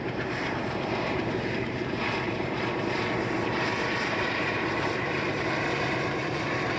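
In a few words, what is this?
diesel locomotive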